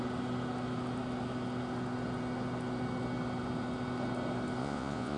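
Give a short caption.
Steady electrical hum with several held tones over an even hiss, from an electric train's equipment running, with no change in pitch or level.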